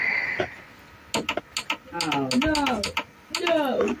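A run of about a dozen sharp button clicks, a few a second, starting about a second in, as the TV's volume is changed, with a voice sliding up and down in pitch between the clicks.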